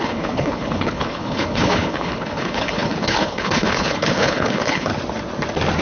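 Chihuahua puppies playing and scuffling in a wire exercise pen: a scatter of light clicks and knocks, the sharpest about three and a half seconds in.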